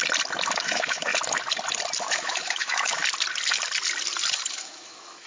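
Water spraying and splattering out of a hydraulic ram pump's brass waste valve as it is worked by hand to start the pump cycling and build pressure. The spray cuts off about four and a half seconds in, leaving a quieter trickle.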